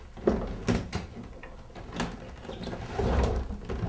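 Books being packed into a leather suitcase: a few knocks and rustles as they go in, then a sharp click near the end as the case's metal clasp snaps shut.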